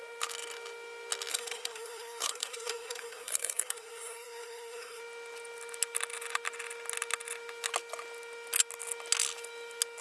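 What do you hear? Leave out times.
Scattered clicks and taps of hands handling the plastic head-unit screen housing, brackets and small bolts during reassembly, over a steady high-pitched hum.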